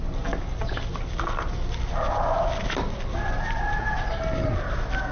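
A rooster crowing, one long drawn-out crow in the second half, with a few sharp clicks before it.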